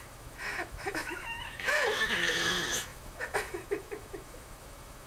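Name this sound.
baby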